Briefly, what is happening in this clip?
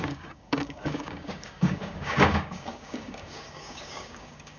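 Rustling and handling knocks as a sheepskin-lined jacket is pulled on and shrugged into place.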